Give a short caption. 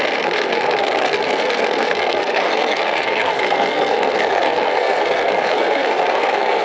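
Steel ball-bearing wheels of rolimã carts rolling down an asphalt slope.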